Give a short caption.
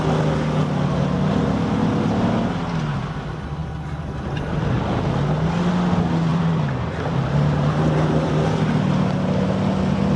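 Jeep CJ Renegade's engine revving up and dropping back over and over.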